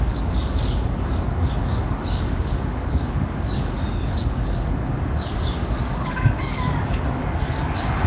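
Small birds chirping in quick, high, repeated chirps, with two short sliding calls near the start and about six seconds in, over a low steady rumble.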